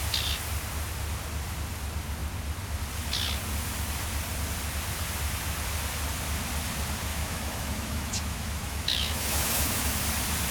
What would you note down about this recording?
Wind in the reeds, in front of the Seine river. The discreet bird is a Eurasian reed warbler.